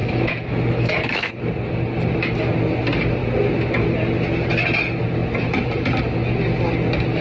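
Scattered clinks and knocks of kitchenware being handled, over a steady low machine hum.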